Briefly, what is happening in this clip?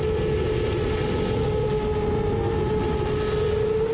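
7-inch FPV quadcopter's four EMAX ECO II 2807 1500Kv brushless motors spinning three-blade 7-inch props. They whine steadily at idle.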